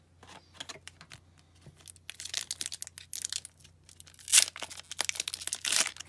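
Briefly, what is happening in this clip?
A foil trading-card pack wrapper being torn open and crinkled by hand.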